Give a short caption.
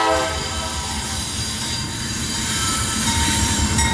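Locomotive air horn sounding the grade-crossing signal: two long blasts, a short one and a final long one, the standard warning for a road crossing ahead. Under it runs the rumble and high wheel squeal of the moving train, which builds after the last blast.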